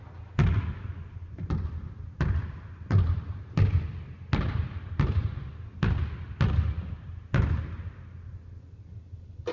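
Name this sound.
basketball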